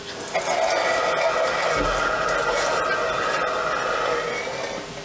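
Water running from a kitchen tap into the sink, starting suddenly about half a second in and easing off near the end.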